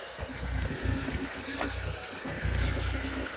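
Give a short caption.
Low rumble of an idling vehicle engine that swells and fades, with a few faint clicks over it.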